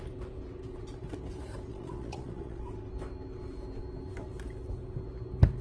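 Small clicks and handling sounds of wire leads and spring clips being worked by hand, with one sharp, louder click near the end, over a faint steady hum.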